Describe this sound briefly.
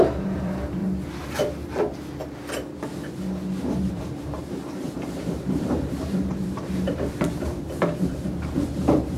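Rubbing and scattered light knocks and clicks as a small dog is handled and brushed on a grooming table, over a steady low hum.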